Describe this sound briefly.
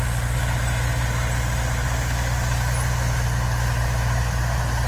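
Diesel engines of earthmoving machines, a crawler bulldozer and a dump truck, running steadily with a deep low-pitched drone.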